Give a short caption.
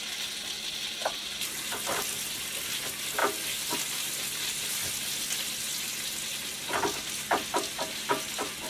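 Chopped potatoes, carrots, sausage and green peppers sizzling in margarine in a frying pan on a gas stove.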